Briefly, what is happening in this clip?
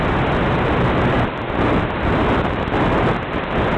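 Loud, steady rush of wind and electric motor noise from the small foam flying wing's onboard FPV camera microphone in flight.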